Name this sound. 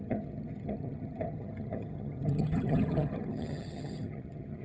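diver breathing bubbles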